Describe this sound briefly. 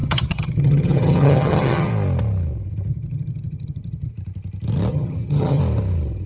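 Ducati SuperSport's L-twin engine running through an Austin Racing (AR) aftermarket exhaust: a steady deep idle.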